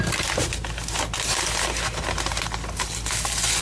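Tissue-paper wrapping and its clear plastic sleeve crinkling and rustling as the bundle is lifted and handled. Irregular sharp crackles run throughout, loudest just after the start and again near the end as fingers pick at the sealing sticker.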